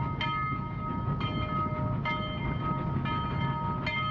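Postwar Lionel O-gauge toy train running on its track: a steady rumble with a click about once a second, each followed by a ringing metallic tone.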